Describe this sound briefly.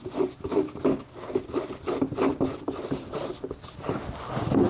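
A cat tree being assembled by hand: scattered knocks, clicks and rubbing as carpet-covered posts are handled and twisted into a plush platform.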